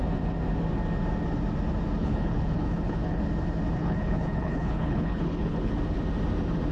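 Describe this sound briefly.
Helicopter engine and rotor running in level flight, heard from inside the cabin: a loud, even rumble with a thin, steady high whine over it.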